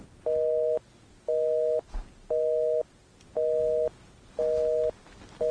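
Telephone busy signal: two steady tones sounding together in short beeps, about one a second, half a second on and half a second off, the pattern of the North American busy tone.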